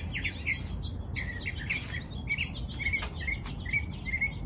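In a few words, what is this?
birds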